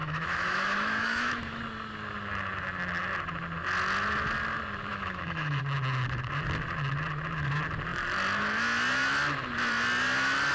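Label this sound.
race car engine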